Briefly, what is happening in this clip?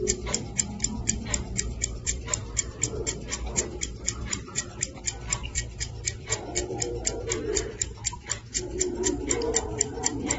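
1960 Westclox Bull's Eye pocket watch movement ticking steadily with its back open, the rapid, even ticks of its pin-lever escapement as the balance wheel swings.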